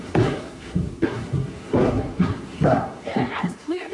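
Pillow fight: about four heavy thuds of pillow blows and booted feet on a wooden floor, roughly a second apart, then a high voice calling out near the end.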